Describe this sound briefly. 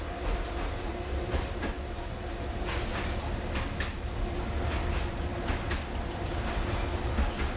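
Tatra T4D and B4D tram set running along the track, heard from inside a passenger car: a low rumble with a steady hum, and frequent clatter and knocks from the wheels on the rails.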